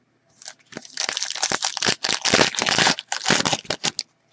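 Plastic wrapper of a hockey card pack crinkling and tearing as it is ripped open by hand. The dense rustle starts about a second in and stops shortly before the end.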